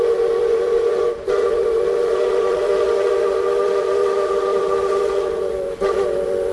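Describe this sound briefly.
Wood-burning 4-4-0 steam locomotives (the Eureka & Palisade leading) working hard.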